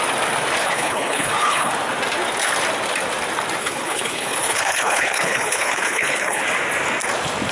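Outdoor town ambience beside a canal: a steady background hum of distant traffic, broken by a few sharp clicks or knocks about two and a half seconds in and again around four and a half seconds in.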